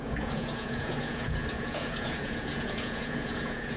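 Kitchen faucet running steadily into the sink, turned on a moment after the start, with a few light knocks and clatters over the water.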